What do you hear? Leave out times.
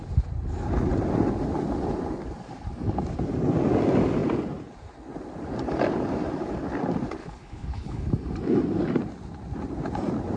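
Wind rushing over the microphone while skiing downhill, with skis scraping on the snow.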